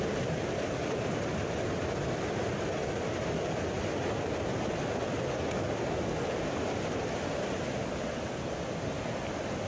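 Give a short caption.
Floodwater torrent of a river in spate: muddy water churning and rushing past, a dense steady rush with no let-up.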